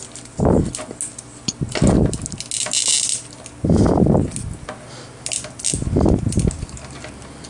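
Hands handling a plastic action figure and its shotgun accessory: small plastic clicks and several short, dull bursts of handling noise as the gun is fitted into the figure's hands.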